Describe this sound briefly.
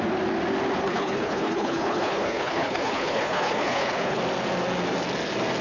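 A pack of dirt-track race trucks with their engines running hard around the oval. The engine pitch rises and falls as the trucks go by.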